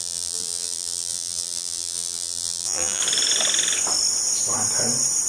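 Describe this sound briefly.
Steady high-pitched chorus of crickets and other insects.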